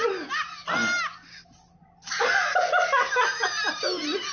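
Two men laughing in bursts, breaking off briefly about halfway, then laughing harder.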